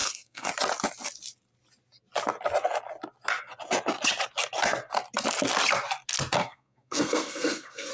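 Plastic wrapping and foil card packs crinkling and tearing as a box of Upper Deck Allure hockey cards is opened and its packs are pulled out by hand. It comes in irregular bursts of rustling, with a short pause about one and a half seconds in.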